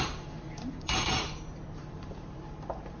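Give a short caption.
Metal spoon knocking against the rim of a stainless steel pot, a few sharp clinks with a short ring.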